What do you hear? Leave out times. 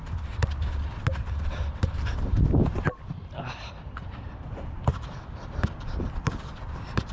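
Footsteps on artificial turf picked up by a head-mounted action camera.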